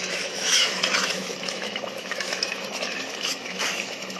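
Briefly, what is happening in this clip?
A ladle stirring simmering prawn curry in a metal pot, with uneven bursts of scraping and sloshing over a steady low hum.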